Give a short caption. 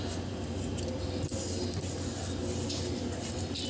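Metal spoon clinking against a steel mixing bowl as spice powders are tipped in: a few sharp, separate clinks spread out.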